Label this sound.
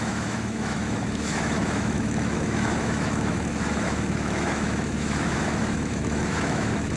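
boat engine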